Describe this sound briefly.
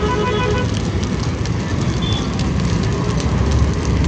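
Busy roadside traffic rumbling steadily.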